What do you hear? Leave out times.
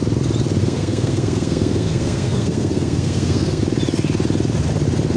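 Small motorcycle engine running steadily at low riding speed, heard from on board, with other motorcycles in slow traffic around it.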